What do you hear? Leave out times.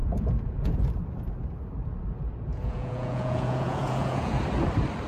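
Steady low road and engine rumble of a car at highway speed, heard inside the cabin.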